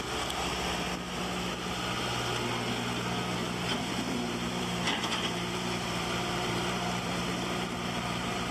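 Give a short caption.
John Deere 310D backhoe loader's four-cylinder diesel engine running steadily, its pitch sagging briefly a few times as it takes load while the loader arms lift and the machine drives.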